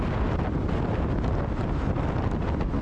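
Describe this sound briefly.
Wind rushing over the microphone of a moving motorcycle at a steady level, heaviest in the low end, with the bike's travel noise underneath.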